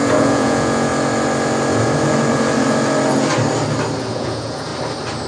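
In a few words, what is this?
tower crane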